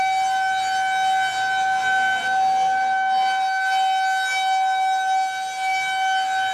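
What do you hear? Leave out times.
Federal Signal 2001-SRN electromechanical outdoor warning siren holding a steady single-tone alert signal during a routine test. Its horn is rotating, so the loud tone swells and dips slightly as it turns.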